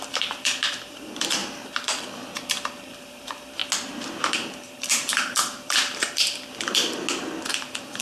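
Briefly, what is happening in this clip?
Hands handling a phone's boxed accessories: irregular small clicks and taps of the plastic wall charger and USB cable.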